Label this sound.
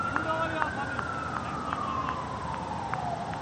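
siren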